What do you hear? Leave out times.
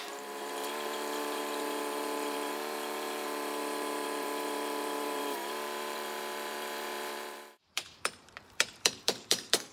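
Tractor engine running steadily.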